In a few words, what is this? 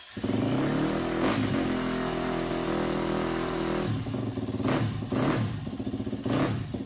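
motorcycle engine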